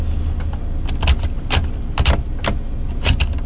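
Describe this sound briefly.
Metal clicks and clinks of an en bloc clip of cartridges being handled and pressed at the open action of an M1 Garand rifle, many separate sharp clicks, some in quick runs, over a low steady hum.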